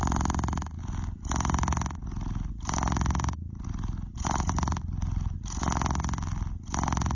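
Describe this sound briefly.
Domestic cat purring steadily and without a break, the purr swelling and fading in an even rhythm.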